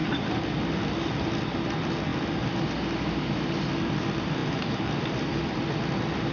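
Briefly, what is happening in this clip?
Steady cabin noise inside an Airbus A319 taxiing: the jet engines at low taxi thrust and the cabin air, a constant even drone with a strong low hum.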